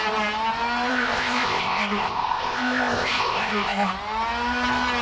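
Large band saw cutting a long hardwood plank. A steady, loud machine whine sags in pitch and recovers every couple of seconds as the cut loads the saw.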